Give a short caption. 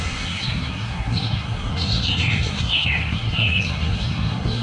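Small birds chirping over and over in short, quick notes, over a steady low rumble.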